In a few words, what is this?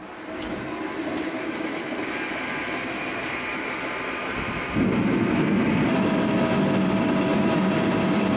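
gas forge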